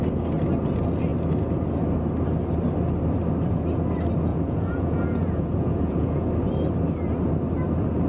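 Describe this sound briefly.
Steady, loud cabin noise of an Airbus A320-family airliner in flight.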